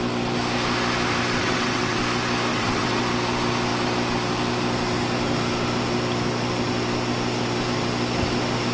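Hot air rework station blowing hot air from its nozzle: a steady whirring rush of air with a low, even hum. It is heating a wide surface-mount memory chip to melt its solder before the chip is lifted off the board.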